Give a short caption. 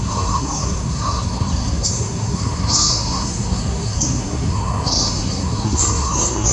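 Birds chirping outdoors.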